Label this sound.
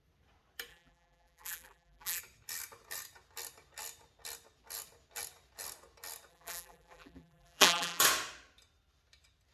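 ratchet wrench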